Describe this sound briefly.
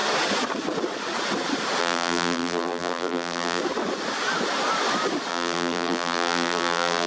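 Niagara Falls: a loud, steady rush of water plunging over the brink and crashing into the river below.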